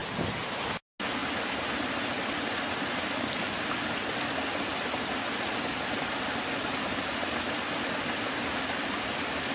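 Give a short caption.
Waterfall.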